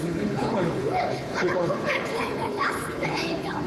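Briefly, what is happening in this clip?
Indistinct voices of several people talking.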